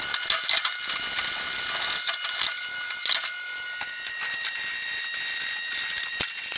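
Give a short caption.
Stiff brush scrubbing a cast-iron drill press head in a parts washer, with cleaning fluid trickling and scattered clicks and knocks as the part and brush are handled. A faint steady high whine runs underneath.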